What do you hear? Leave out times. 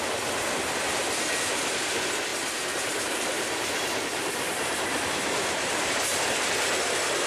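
Freight train cars rolling past close by at a steady speed: steel wheels running on the rails and clicking over the rail joints in a continuous stream.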